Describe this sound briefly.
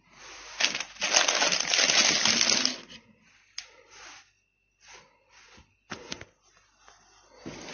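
Foil coffee-mix sachets crinkling as they are handled and spread out on a table.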